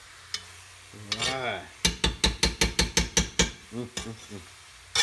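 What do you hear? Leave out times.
A metal utensil scrapes and stirs browned pork and vegetables against the bottom of a cast iron pot over a steady sizzle, working the browned bits loose. The strokes come irregularly.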